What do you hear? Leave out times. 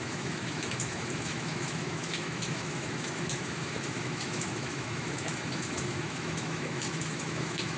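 Steady rain falling, with many separate drops ticking irregularly over the even hiss.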